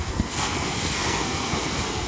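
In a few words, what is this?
surf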